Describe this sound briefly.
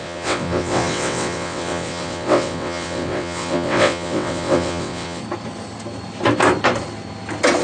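A cloth rubbing over a gas stovetop as it is wiped down, a faint swishing with a few light knocks.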